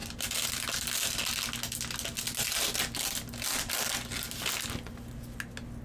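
Foil trading-card pack wrapper crinkling as gloved hands tear it open and pull it off the cards, with several louder crackles. It stops about a second before the end.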